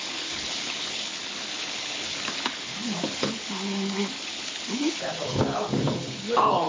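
Beef and salmon sizzling on the grill plate of an electric hot pot, a steady hiss, with a couple of light clicks of metal tongs. Short vocal sounds without words join in over the second half.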